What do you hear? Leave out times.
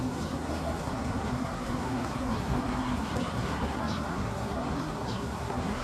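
A steady low hum under a constant wash of outdoor noise, with short faint high chirps scattered through.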